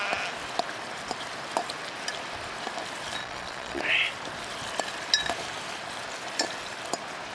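Sheep bleating: one call right at the start and a shorter one about three and a half seconds in. Scattered sharp clicks sound over a steady background hiss.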